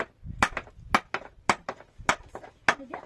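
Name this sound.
knocks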